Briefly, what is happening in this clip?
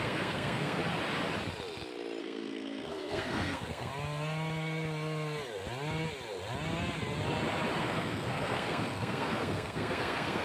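Stihl MS 382 two-stroke chainsaw running flat out while ripping lengthwise along a timber beam.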